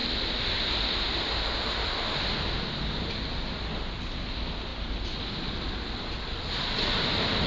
馬祖村, Nangan Township - In front of the temple
Sound of the waves, In front of the temple, Chicken sounds
福建省 (Fujian), Mainland - Taiwan Border, 15 October